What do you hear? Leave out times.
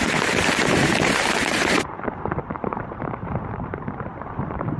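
Heavy tropical rain pouring in a thunderstorm.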